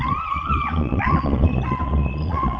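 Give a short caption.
Hunting hounds baying on a deer's trail: a string of long, drawn-out bawls, some at different pitches overlapping, from more than one dog, over a low rumble.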